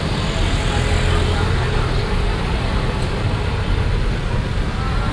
Ln., Zhongzheng Rd., Xinwu Dist. - Walking in the alley
Walking in the alley, Traditional market area, traffic sound